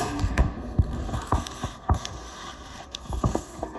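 Light, scattered clicks and knocks of a football helmet and its facemask being handled while a visor is readied to fit.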